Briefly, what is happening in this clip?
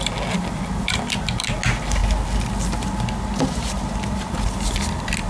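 Scattered faint clicks and scrapes as the battery compartment cover on the base of a Zenit-19 camera is closed and its screw turned by hand.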